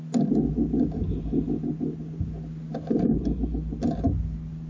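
Fishing reel being cranked in two spells, a fast whirring tick as line is wound in on a hooked channel catfish, over a steady low hum.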